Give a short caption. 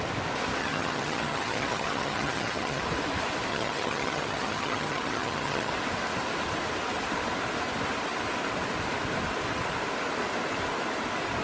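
Mountain stream rushing and splashing over rocks, a loud, steady rush of water. It shifts abruptly in level and tone a few times, with momentary dropouts.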